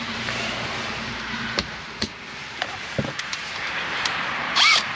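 Scattered sharp clicks and knocks of a socket and extension working a 10 mm nut off a car's liftgate trim. A short, loud, pitched chirp comes near the end.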